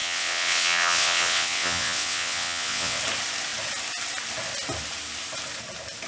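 Chopped onions sizzling in hot oil in a nonstick kadai, stirred with a bamboo spatula that gives a few light taps and scrapes against the pan. The sizzle is loudest about a second in and eases off gradually.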